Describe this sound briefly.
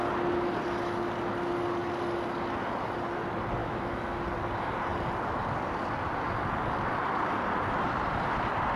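Cessna 750 Citation X business jet in flight.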